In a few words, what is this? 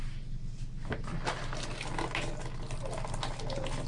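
pouring water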